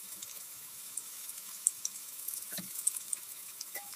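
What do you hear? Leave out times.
Drumstick-flower pakora batter frying in hot oil in an aluminium kadai.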